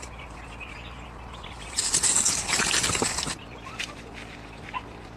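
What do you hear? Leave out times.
Rustling and crackling of grass and dry leaves as a person scrambles and drops to the ground in them.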